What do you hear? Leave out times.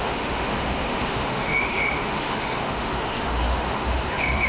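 Forest ambience.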